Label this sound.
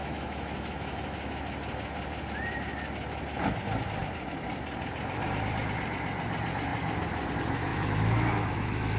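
truck engine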